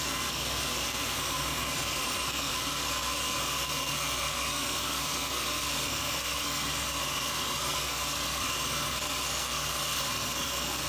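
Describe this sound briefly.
Sawmill machinery running steadily: a loud, even mechanical drone with a few fixed steady tones and no breaks or changes in level.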